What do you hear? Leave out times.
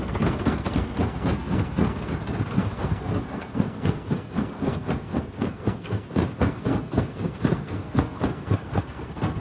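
Jaw crusher running, a steady low drone under dense, irregular cracking and knocking as rock is broken between its jaws.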